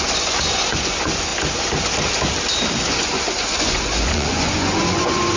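Concrete mixer truck running as wet concrete pours down its chute, with a run of short clattering knocks for the first few seconds. About four seconds in, the engine revs up and holds a steady higher note.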